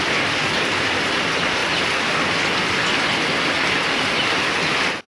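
Steady rain falling, an even hiss with no voices, cutting off suddenly near the end.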